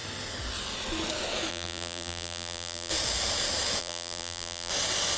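Handheld butane micro torch burning with a steady hiss, swelling about half a second in, as its flame heats shrink tubing over a soldered wire joint.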